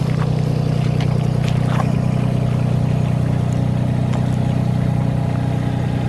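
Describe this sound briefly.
2011 Yanmar SV15 mini excavator's small three-cylinder diesel engine running at a steady idle.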